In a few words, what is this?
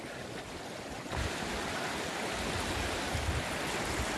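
wind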